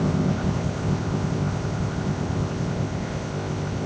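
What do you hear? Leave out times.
Steady low hum with a faint even hiss: the room tone of a small clinic room, with no other events.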